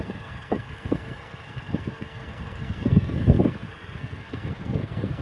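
Wind buffeting the microphone in irregular low gusts, loudest about three seconds in, over a faint steady background hum.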